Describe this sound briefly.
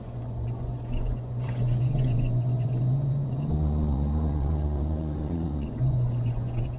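Car engine running steadily inside the cabin while driving a rough dirt road.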